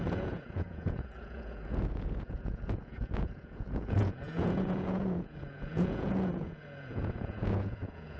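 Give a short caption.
Stihl FS 460 clearing saw's two-stroke engine revving up and down as its blade cuts through brush and small stems, with many sharp snaps and cracks as the blade strikes wood.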